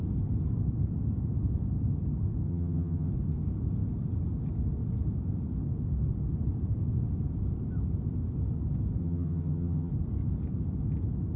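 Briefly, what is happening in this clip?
Airbus A340's four jet engines spooling up for takeoff, heard inside the cabin.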